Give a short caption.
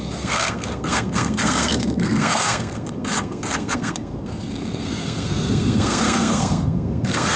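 Small electric motors of a radio-controlled model wheel loader whining, rising and falling in pitch as it reverses and drives, with gravel and dirt scraping and crunching.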